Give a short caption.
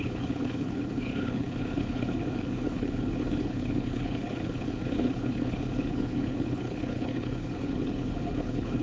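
Fishing boat's engine running steadily while under way, a constant drone with wind and water noise.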